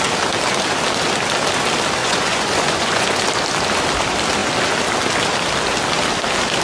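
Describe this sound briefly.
Steady rain falling on a surface, an even hiss dotted with many separate drop ticks.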